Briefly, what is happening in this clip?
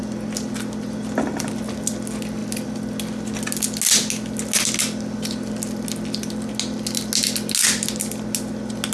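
Lobster tail shells cracking and crunching as they are pulled apart by hand.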